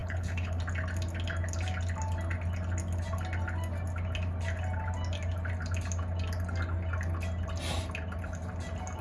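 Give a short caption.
Brewed green tea dripping from a paper-filtered cone tea dripper into a glass server: a faint, steady run of small drips and clicks over a low hum.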